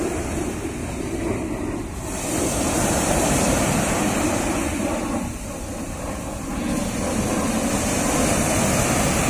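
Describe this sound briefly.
Surf on a rough sea: small waves breaking in foam and washing up a sandy beach.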